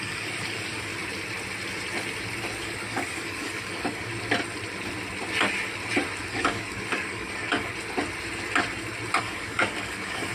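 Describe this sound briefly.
Metal ladle scraping and clinking against a kadhai as eggplant bharta is mashed and stirred, over a steady low sizzle from the pan on a low flame.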